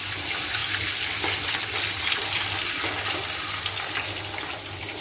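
Blonde beer poured from a measuring jug over browned chicken pieces in a hot pot, the liquid hitting the hot fat and sizzling faintly; the sizzle fades away toward the end.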